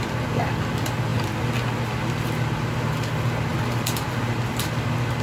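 Steady low background hum under an even hiss, with a few faint soft clicks scattered through it. The sound drops out completely for a moment near the end.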